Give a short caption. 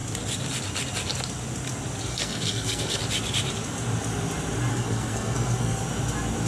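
Aloe vera leaf rubbed back and forth on a small metal hand grater.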